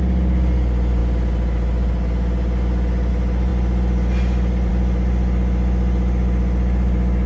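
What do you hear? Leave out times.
A 2011 Subaru Outback's 2.5-litre flat-four engine is started.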